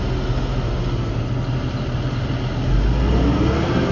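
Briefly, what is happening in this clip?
A quiet low rumble with a faint thin high whine.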